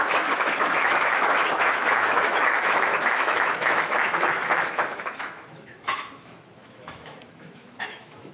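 Audience of seated diners applauding, a dense patter of many hands clapping that dies away about five seconds in.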